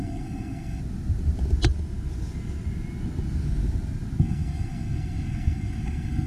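Distant fireworks booming and rumbling in a low, uneven roll, with one sharp crack about one and a half seconds in and a smaller thump a couple of seconds later.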